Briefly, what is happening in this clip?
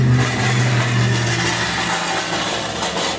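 Chair dragged across a patio, scraping with a low, juddering, buzzing drone that sounds like diarrhea.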